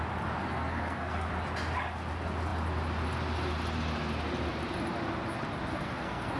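Steady traffic noise with the low rumble of a vehicle engine, which drops away about four and a half seconds in.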